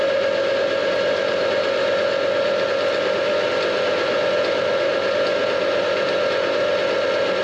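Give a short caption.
Metal lathe running, turning a metal bar down to size while the carriage moves along it. The sound is a steady whine over a noisy hiss, with no change in pitch.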